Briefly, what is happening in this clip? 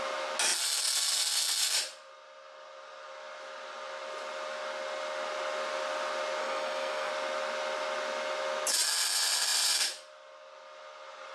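MIG welder tacking a steel tube onto a pitbike frame.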